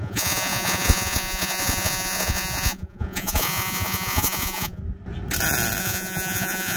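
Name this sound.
MIG welder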